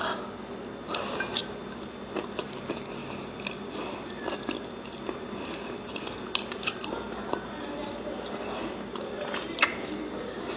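Close-up chewing of country fried steak in gravy: wet mouth sounds and many small clicks, over a faint steady hum, with one sharper click about ten seconds in.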